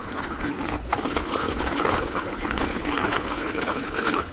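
Bicycle being ridden uphill on a road: steady rushing tyre and wind noise, with a short sharp knock about a second in.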